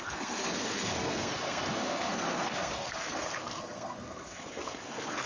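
Small lake waves washing onto a sandy shore, with wind buffeting the microphone and a golden retriever puppy splashing through the shallows; a sharp splash comes near the middle.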